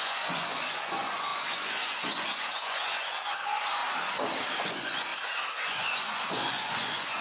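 Several RC model cars racing, their motors whining high and gliding up and down in pitch as they speed up and slow down, over a steady rushing noise.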